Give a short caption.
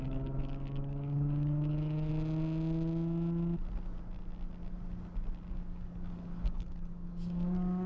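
Nissan 350Z's 3.5-litre V6 through a muffler-deleted cat-back exhaust, accelerating.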